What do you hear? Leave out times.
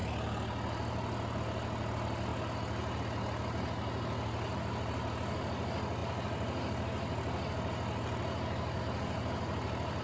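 Hattat A65 tractor's diesel engine running steadily under load as it pulls a mounted plough through the soil, heard from the driver's seat beside the upright exhaust.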